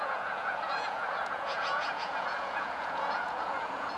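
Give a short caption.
A large flock of geese honking continuously, many calls overlapping into a steady chorus.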